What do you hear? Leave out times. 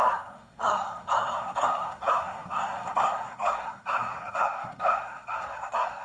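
Model steam locomotive's DCC sound decoder playing steam exhaust chuffs through its small onboard speaker.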